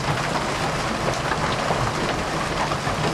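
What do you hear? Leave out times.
Heavy hail, almost golf-ball size, pelting down in a dense, steady clatter of countless small impacts.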